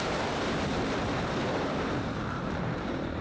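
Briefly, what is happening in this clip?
Motocross dirt bike engine heard from on board, revving up and down as the rider works the throttle along the track.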